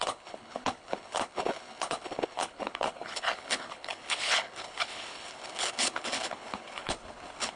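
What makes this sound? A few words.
finger tapping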